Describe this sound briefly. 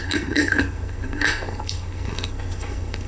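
A person eating close to the microphone: chewing and mouth noises.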